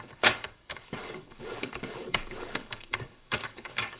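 Cardstock being slid and scored on a plastic scoring board: a string of sharp clicks and knocks, the loudest about half a second in, with paper scraping between them.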